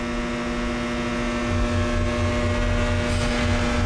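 Steady electrical mains hum, a buzz made of several even, unchanging tones. A low rumble joins under it about two seconds in.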